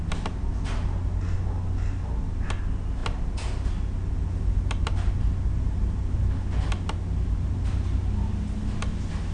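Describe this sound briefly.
Irregular clicks of a computer mouse, some in quick pairs, over a steady low hum.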